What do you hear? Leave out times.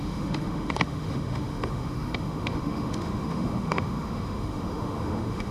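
Steady low rumble, like wind on a small action-camera microphone, with a few scattered light metallic clicks as a four-way cross wrench turns the hex wheel nut of an HPI Savage X 4.6 RC truck wheel.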